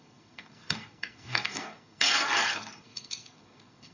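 Kitchen knife trimming a cucumber on a plastic cutting board: a few light knocks of the blade on the board, then a louder, sudden clatter of utensils about two seconds in as the knife is put down and a vegetable peeler picked up.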